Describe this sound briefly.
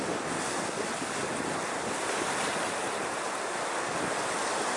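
Small sea waves breaking and washing over shoreline rocks in a steady wash of surf, with wind noise on the microphone.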